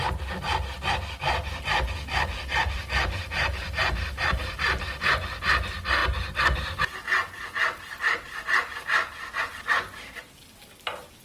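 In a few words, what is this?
file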